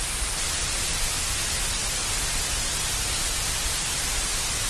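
Steady, even hiss of background noise, with no distinct sound standing out.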